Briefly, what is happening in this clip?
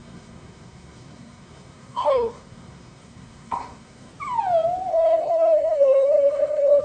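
Brussels Griffon howling.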